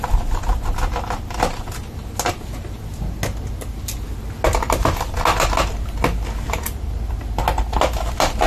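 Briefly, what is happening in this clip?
Irregular small clicks and taps of a screwdriver working out the screws of an HP 250 G7 laptop's bottom panel.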